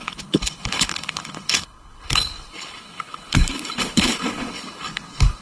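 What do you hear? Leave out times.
Dry wood cracking.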